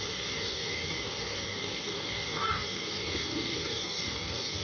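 Steady hissing roar of a burner under a clay pot of boiling pepper, with a short bird call about two and a half seconds in.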